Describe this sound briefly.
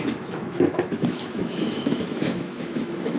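A cardboard figure box being handled and turned over in the hands.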